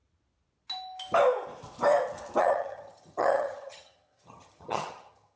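A two-tone doorbell chime sounds about half a second in, and a French bulldog answers it with about six sharp barks at the front door, the last two softer.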